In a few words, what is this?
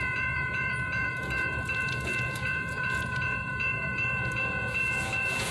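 crossing bell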